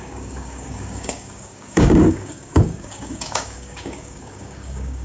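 Pork, bok choy and mushroom broth simmering and bubbling in a frying pan, a steady hiss. A loud short thump comes about two seconds in, with a second, briefer one just after it.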